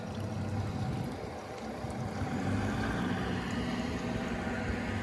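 Twin Yamaha outboard motors idling with a steady low hum; the pitch shifts slightly about halfway through.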